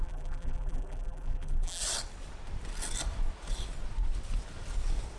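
Wind buffeting the microphone while the zipper of a wing-foil bag is pulled open: one loud zip about one and a half seconds in and a shorter one about a second later.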